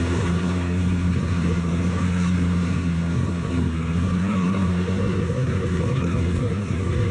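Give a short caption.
John Deere 7280R tractor's six-cylinder diesel engine working steadily under load as it pulls a laser-controlled levelling box through loose soil.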